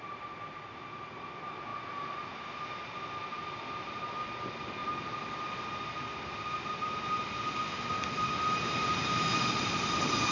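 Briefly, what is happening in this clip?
Boeing 737 jet engines passing close by. A high fan whine climbs a little in pitch as the plane approaches.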